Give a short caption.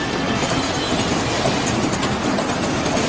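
French fry cooling machine running, its wire mesh belt conveyor carrying cut fries: a steady mechanical running noise with scattered light clicks.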